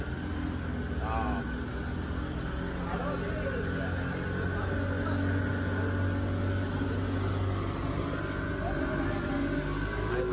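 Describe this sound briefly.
Yamaha 200 outboard motor driving a speedboat at speed: a steady engine drone over rushing water and wind.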